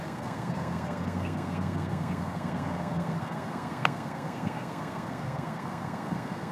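A single crisp click about four seconds in: an 8 iron striking a golf ball in a short bump-and-run chip.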